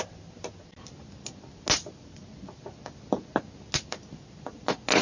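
Wood campfire crackling: sharp pops and snaps at irregular intervals, with the loudest cluster near the end.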